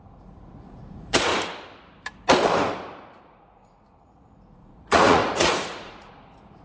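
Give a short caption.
Single shots from a Smith & Wesson M&P15-22 semi-automatic .22 LR rifle, about ten in all, fired one at a time at an uneven pace.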